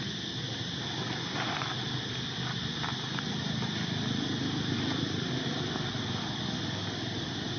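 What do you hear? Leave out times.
Steady, high-pitched drone of insects calling in a continuous chorus.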